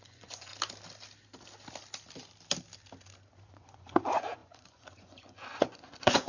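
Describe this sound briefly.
Cardboard trading-card box being torn open and its cellophane-wrapped card packs handled and pulled out: irregular tearing, crinkling plastic and sharp cardboard clicks.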